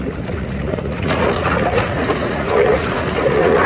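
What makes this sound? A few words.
hose spray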